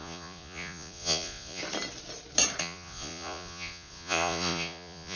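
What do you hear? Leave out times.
A perforated steel slotted spoon scraping and clinking against a metal kadai while fried chops are lifted out of the oil. The scrapes and clicks come one at a time.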